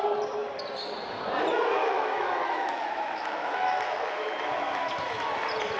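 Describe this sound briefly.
Live sound of a basketball game in a gymnasium: the ball bouncing on the hardwood court amid an indistinct hubbub of crowd and player voices, echoing in the large hall.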